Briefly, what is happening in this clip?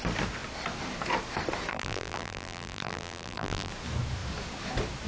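Camera handling noise as a toddler's hands touch and grab the camera: irregular clicks and knocks.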